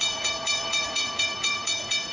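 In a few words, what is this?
crossing bell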